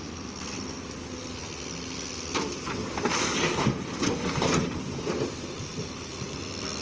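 JCB NXT 225LC M tracked excavator's diesel engine running steadily while it loads broken quarry rock, with a burst of rocks clattering and crashing into the steel tipper body from about two and a half seconds in, lasting two to three seconds, as the bucket is emptied.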